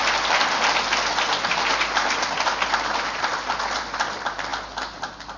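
Audience applauding, the clapping gradually thinning out and dying away near the end.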